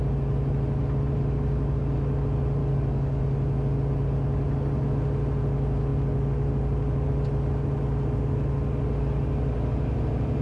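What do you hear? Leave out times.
Aquila A210 light aircraft's Rotax 912 four-cylinder engine and propeller running steadily.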